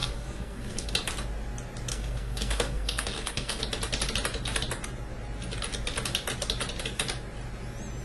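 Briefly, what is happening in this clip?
Typing on a computer keyboard.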